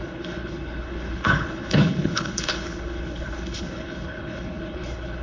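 A utility knife and thin plastic LED eye strips handled on a counter: a click about one and a half seconds in, a sharper knock half a second later, then a few light clicks.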